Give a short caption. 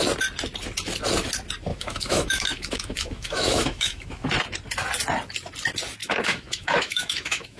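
Two people eating: chewing and sipping mouth sounds, with spoons and chopsticks clicking on glass cups and plates. It comes as many short, irregular smacks and clicks.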